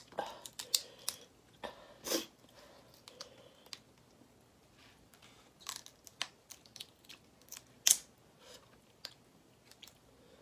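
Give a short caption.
Close-miked eating sounds of spicy shell-on shrimp: shells cracking and being pulled off by hand, with wet chewing.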